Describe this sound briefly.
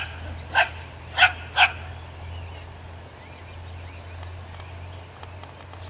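A small fluffy dog barking at a skunk in quick volleys of short, high barks, five bursts of two to six barks with pauses between. A steady low hum runs underneath.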